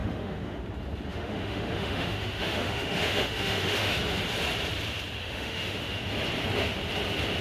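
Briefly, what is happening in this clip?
Severe thunderstorm heard from inside a fifth-wheel camper.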